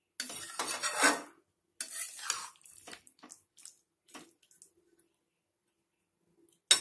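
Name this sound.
spatula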